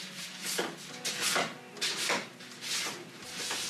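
Card-stock folder and paper cards being handled and slid out, rustling in several short swishes.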